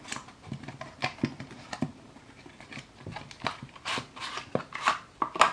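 Small paperboard box of a Galaxy SmartTag being worked open by hand: irregular scrapes, rustles and light clicks of card flaps and packaging, louder and busier toward the end.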